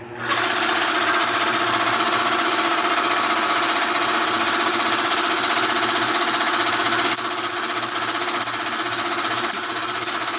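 A small electric air pump switches on about half a second in and runs with a steady, fast buzz. It is feeding air through the fuel line of a homemade LEGO two-stroke engine. Later in the clip the pump runs slightly quieter, and a few sharp clicks sound.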